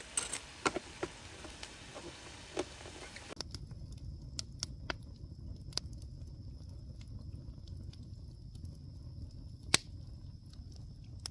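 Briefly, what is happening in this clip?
Wood campfire burning: a low steady rumble with sharp crackles and pops at irregular intervals.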